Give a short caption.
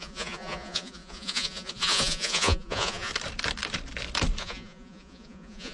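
Irregular small clicks, crackles and rustles of a hand pulling at brittle, water-damaged ceiling paneling and debris in an opening.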